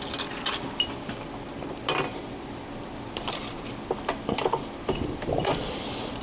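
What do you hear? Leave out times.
Small metal engine parts and tools clinking and tapping as they are handled.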